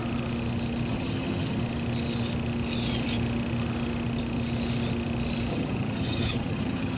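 Tojiro white-steel petty knife drawn across a wet 2000-grit Shapton Pro whetstone in trailing strokes: about six short, faint scratchy rasps, the last three coming a little closer together, over a steady low hum.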